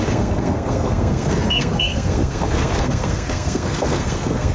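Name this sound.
wind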